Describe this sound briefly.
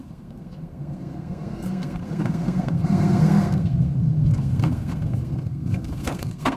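Hands handling a cardboard box.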